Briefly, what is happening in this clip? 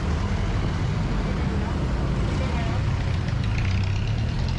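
The riding motorcycle's engine rising in pitch several times as it pulls away and speeds up in slow city traffic, over a steady low rumble and the noise of surrounding vehicles.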